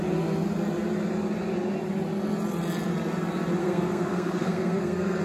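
BriSCA F2 stock cars racing around the oval, their engines making a steady, continuous drone as the pack laps.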